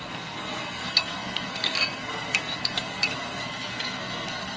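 Metal spoon clinking against a ceramic bowl while stirring a thick sauce: about half a dozen light, ringing clinks at uneven intervals, over a steady background noise.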